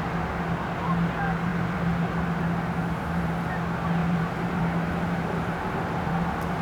Maribor, Slovenia - city night ambience 7th floor
city heard at an open window, 7th floor of Maribor Hotel City. some drones and tones from unclear sources.
(PCM D-50)
2 September 2012